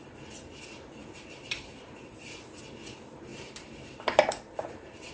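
Light clinks and knocks of kitchen utensils and containers being handled on a countertop, with a single click about one and a half seconds in and a small cluster of clicks near the end.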